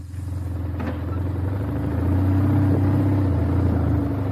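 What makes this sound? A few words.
motorcycle engine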